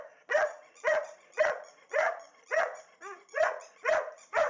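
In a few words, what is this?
dog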